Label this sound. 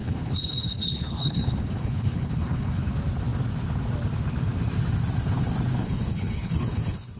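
motorcycle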